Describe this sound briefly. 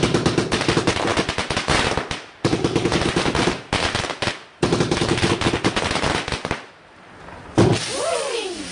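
A firework barrage firing a rapid string of shots, each with a high whistle that slides slightly down in pitch, for about two-thirds of the time.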